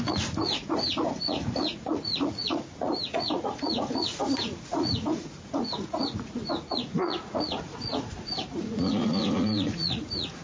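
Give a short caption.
Baby chick peeping.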